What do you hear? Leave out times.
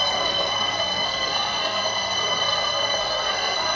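Steady drone from a dance piece's soundtrack: a dense, even rumble with several high, held tones laid over it, unchanging in level.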